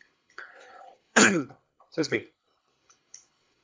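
A man coughs to clear his throat, a rough burst about a second in, then says "excuse me". A faint click near the end.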